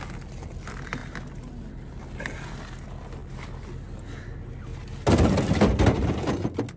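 A vehicle engine idling steadily. About five seconds in, a slab of river ice is dropped onto the pile of ice chunks in the metal vehicle bed, making a loud clatter and crunch that lasts about two seconds.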